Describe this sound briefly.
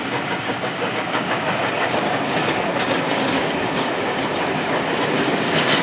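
Rake of passenger coaches of a steam-hauled excursion train rolling past.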